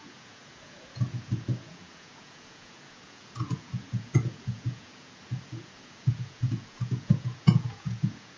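Computer keyboard being typed on: faint key taps in three runs, the last the longest.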